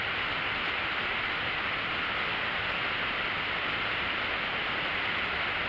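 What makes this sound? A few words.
background noise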